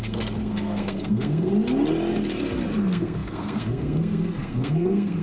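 Toyota 1UZ V8 in a drift car, heard from inside the cabin. It holds steady revs at first, then from about a second in it revs up and down again and again as the driver works the throttle through a slide.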